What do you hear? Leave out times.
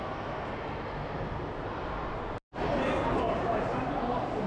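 Indistinct chatter of visitors and general hall noise in a large, echoing indoor space.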